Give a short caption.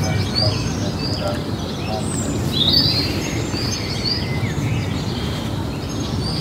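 Birds chirping now and then over a low, steady background rumble.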